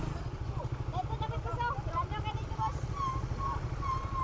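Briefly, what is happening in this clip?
Motorcycle engine running at low speed with a fast, even pulse as the bike rolls slowly, with people's voices around it.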